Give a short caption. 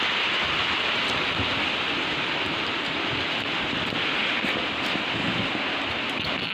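Steady rain falling, a continuous even hiss.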